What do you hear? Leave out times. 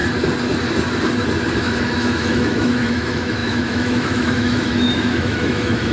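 Norfolk Southern coal train rolling past at close range: a steady rumble of hopper-car wheels clacking over the rail joints.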